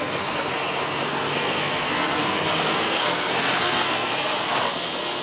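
Steady vehicle noise: an even, loud wash of sound with no clear engine note and no sharp knocks.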